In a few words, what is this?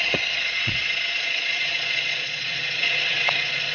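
van clutch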